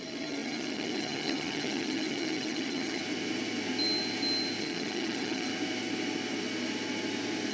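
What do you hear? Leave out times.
Thermochef cooker-mixer: a few clicks.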